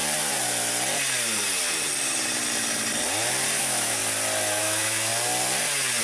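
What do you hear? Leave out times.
Stihl two-stroke chainsaw running hard while cutting a log, its engine pitch sagging and recovering several times as the chain bites into the wood and clears it.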